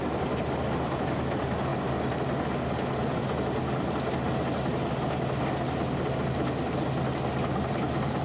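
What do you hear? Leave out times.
Rice combine harvester's engine and threshing mechanism running steadily as it cuts standing rice.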